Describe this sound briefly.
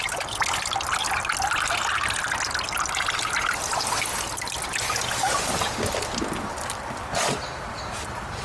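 Water splashing and trickling in a busy, irregular patter.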